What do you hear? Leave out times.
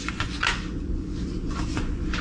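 A few sharp clicks and rustles as a powder drink-mix packet is handled.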